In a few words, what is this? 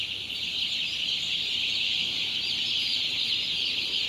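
chicks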